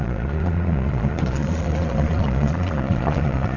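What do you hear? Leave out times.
Vehicle engine and tyres heard from inside the cab while driving slowly over a rough grass track, a steady low rumble that gradually grows louder.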